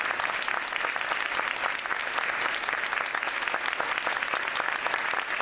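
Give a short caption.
Audience applauding: a steady, dense spread of many hand claps.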